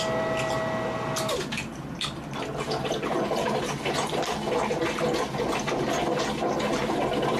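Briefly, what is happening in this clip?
Air conditioner cycling water.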